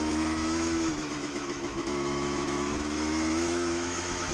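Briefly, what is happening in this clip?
Suzuki TSR dirt bike engine running under way.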